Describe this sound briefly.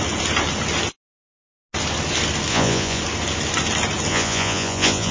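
Steady hiss of water spraying and splashing along the hull of a pole-and-line tuna boat, with scattered light taps.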